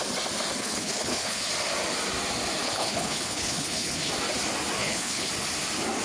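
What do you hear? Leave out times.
High-pressure water jet from a pressure washer spraying onto a truck's painted metal cab and fuel tank: a steady, loud hiss of spray, with a low steady hum underneath.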